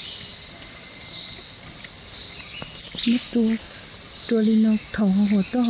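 Forest insects keep up a steady, high-pitched drone. From about three seconds in, a woman's voice comes in with short bursts of speech.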